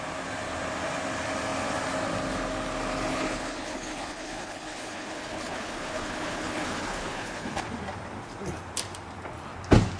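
A car pulling up and stopping, its engine running with a steady hum that drops in pitch about six and a half seconds in. A shrill, very high squeal sounds for a few seconds near the start, and a single sharp bang comes about nine and a half seconds in, with a few lighter knocks after it.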